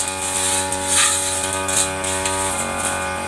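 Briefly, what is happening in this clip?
Stihl FR 3001 two-stroke backpack brush cutter running at high revs while its large blade cuts grass and weeds. The revs dip briefly a few times as the throttle is eased.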